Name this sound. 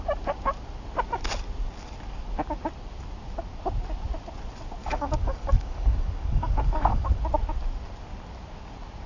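chicken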